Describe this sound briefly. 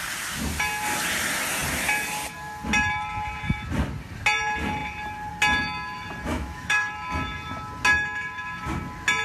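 N.C.R.R. No. 17, a 4-4-0 steam locomotive, venting steam in a loud, steady hiss.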